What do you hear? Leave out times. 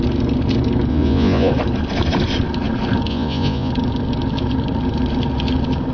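Small homemade magnet motor running: its magnet rotor spins steadily, driven by a coil pulsed through a homemade paper-clip reed switch and a transistor, giving a steady hum with a fine rattle.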